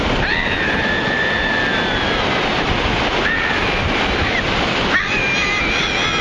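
Surf breaking on the beach with wind buffeting the microphone, a steady rushing noise. Over it, a high voice cries out in three long held cries, the first about half a second in.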